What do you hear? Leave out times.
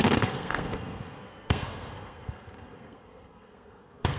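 Daylight fireworks display: a string of aerial shell bursts, a dozen or so loud bangs at uneven intervals, some coming as quick double or triple cracks, each trailing off in a short echo.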